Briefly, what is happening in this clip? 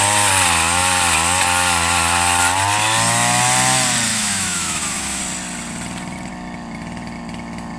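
A backpack brush cutter engine drives a chainsaw-bar attachment through a coconut palm trunk. The engine speed rises and dips as the chain bites.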